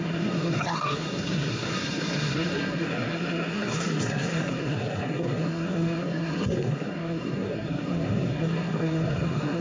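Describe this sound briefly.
Tractor engine running steadily while pulling a combined round baler and bale wrapper in a hay field: a constant drone.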